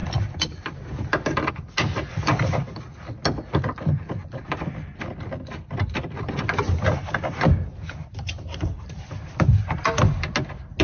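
Seat-belt hardware being handled and fitted in a car's interior trim: scattered clicks, rattles and knocks of metal and plastic parts. Near the end a cordless power tool runs for about a second, driving in a bolt at the belt mounting.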